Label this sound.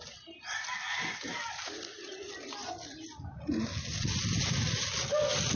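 kitten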